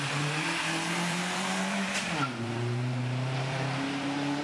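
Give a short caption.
Rally car engine revving hard through the gears on a tarmac street stage.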